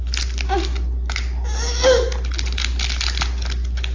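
Plastic candy wrapper crinkling and crackling in small bursts as a child picks it open, with a toddler's brief babbling sounds twice.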